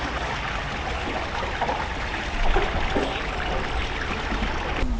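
Running, trickling water, louder from about two and a half seconds in, cutting off suddenly near the end.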